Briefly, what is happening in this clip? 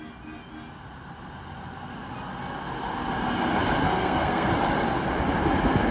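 Hankyu 1300 series electric train passing through a station at speed without stopping.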